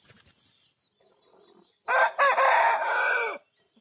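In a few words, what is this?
rooster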